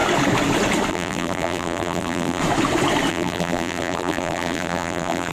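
Shallow rocky creek running steadily, water trickling over stones and down a small cascade between boulders.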